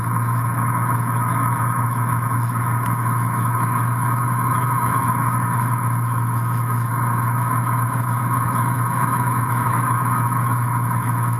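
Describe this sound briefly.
MB Sports B52 wake boat's inboard engine running steadily at surf speed, with the rush of the boat's wake water; one even drone that does not change.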